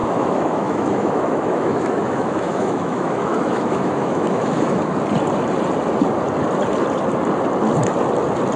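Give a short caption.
Steady wash of moving open water.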